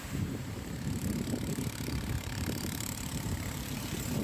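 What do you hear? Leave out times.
Wind buffeting the microphone in a gusty low rumble, with small waves washing over shoreline rocks as a lighter hiss that swells now and then.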